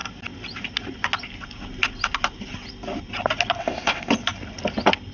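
Wooden spoon stirring a thick, cooking batter in an aluminium pan: irregular small clicks and scrapes of the spoon against the pan and the wet mixture as it thickens on a low flame.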